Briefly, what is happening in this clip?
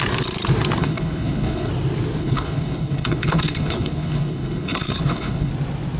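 Hand wrench and steering wheel puller clinking and clicking as the puller's bolts are turned to draw the steering wheel off its shaft.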